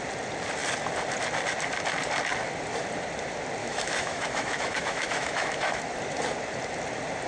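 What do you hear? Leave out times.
River gravel rattling in a plastic gold-panning classifier sieve as it is shaken over a bucket, in repeated bursts of rapid clicking, sifting the fines out of the pay dirt for the sluice. A steady rush of river water runs underneath.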